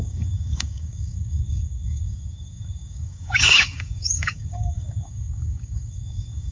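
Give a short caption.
Outdoor forest ambience: a steady low rumble under a thin, steady high-pitched hum at two pitches.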